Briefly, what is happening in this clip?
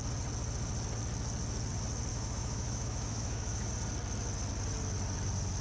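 Farm machinery engines running steadily at close range: a John Deere B tractor pulling a ground-driven manure spreader as it throws manure, alongside a Gehl 4400 skid-steer loader, with a steady high-pitched whine over a low, even throb.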